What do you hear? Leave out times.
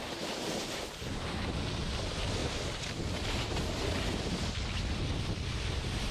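Wind buffeting the microphone with a heavy low rumble, over the hiss and scrape of a snowboard sliding and carving on snow.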